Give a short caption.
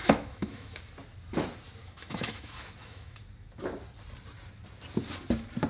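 Cardboard box and foam packing being handled: scattered short knocks, rubs and scrapes at an uneven pace.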